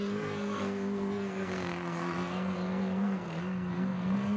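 Autocross car's engine running hard at high revs, a steady pitched note that sags a little in the middle and climbs again near the end as the driver eases off and comes back on the throttle.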